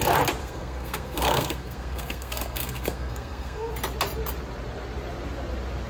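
A pizza-cutter wheel scraping through a large paratha against a steel platter in two strokes about a second apart, then scattered clinks of metal and small bowls. A steady low hum runs underneath.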